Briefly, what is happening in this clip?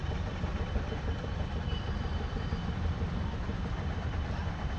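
Steady low rumble of traffic stuck in a jam, with vehicle engines idling.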